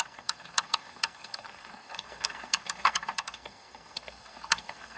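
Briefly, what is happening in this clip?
Wilesco D21 toy steam engine running fast with a rapid, steady mechanical beat.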